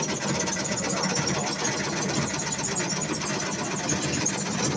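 Tobacco shredding machine running, its blades chopping tobacco leaves into fine shreds with a steady, fast rattling.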